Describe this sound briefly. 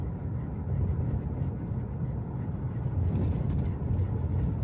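A car driving slowly along a rough city street: a steady low engine and tyre rumble.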